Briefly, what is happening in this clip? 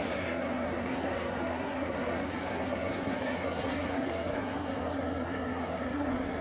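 Wood lathe motor running with a steady hum while a turning tool takes a light shear cut across the face of a small spinning wooden knob.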